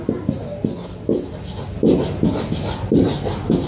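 Marker pen writing on a whiteboard: a run of about a dozen short, faint strokes and taps as words are written.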